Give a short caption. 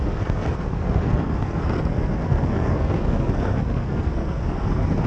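Motorcycle engine running while riding, with wind rushing over the microphone.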